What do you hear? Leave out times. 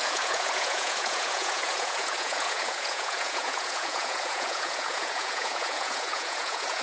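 Small forest brook babbling over stones and a little cascade.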